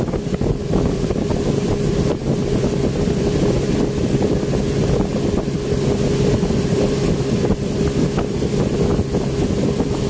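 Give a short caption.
Speedboat engine running steadily under way, a continuous drone with a constant pitch, while wind buffets the microphone.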